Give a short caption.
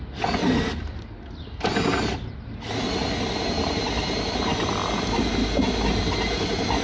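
Hand-cranked roll-up awning being wound in: the crank's gear mechanism turning with small clicks. After two short starts it runs steadily.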